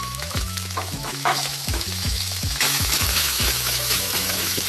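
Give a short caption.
Food stir-fried in a hot wok: a steady sizzle with frequent clicks and scrapes of the spatula against the pan.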